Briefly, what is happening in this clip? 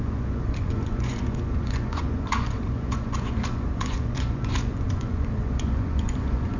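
Small metal clicks and clinks from a brass capsule multi-tool being handled: its steel bits and brass halves tapping together as it is taken apart, a bit is swapped and it is put back together. The clicks are scattered.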